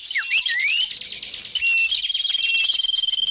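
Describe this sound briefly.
Loud, dense chorus of many small songbirds chirping, trilling and whistling over one another, a mixed 'sapu jagat' bird-lure recording meant to draw in wild small birds.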